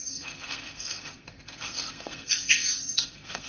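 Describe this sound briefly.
A thin plastic bag rustling and crinkling in uneven bursts as boiled bitter balls are taken out of it by hand.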